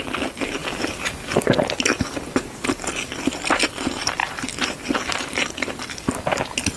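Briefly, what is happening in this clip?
Close-miked chewing of a deep-fried shumai (a frozen meat dumpling fried crisp): many small crisp crunches and wet chewing clicks, with a few louder crunches.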